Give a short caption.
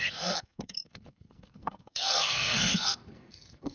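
Angle grinder cutting through seized rear leaf-spring U-bolts, heard as short stretches of steady noise.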